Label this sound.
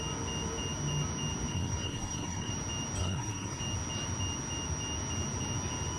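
light rail train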